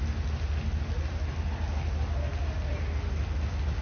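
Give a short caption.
Steady low rumble of a WDM3D diesel-electric locomotive as it approaches slowly while shunting, with an even hiss like rain over it.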